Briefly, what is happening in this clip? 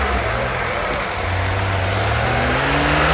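UAZ 4x4 off-roader's engine revving up and down several times as it spins its wheels through snow and mud slush, with the hiss of the tyres churning the slush.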